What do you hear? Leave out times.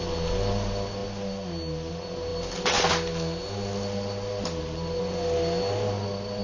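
Bissell upright vacuum cleaner running steadily with a high whine while pushed back and forth over carpet, its sound swelling and dipping with the strokes. There are brief rattling crunches as it sucks up grit and debris.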